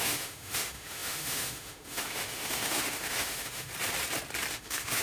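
Thin plastic carrier bag rustling and crinkling as a hand rummages through it, with the plastic packaging of the goods inside crackling. The crackles come in quick, irregular bursts.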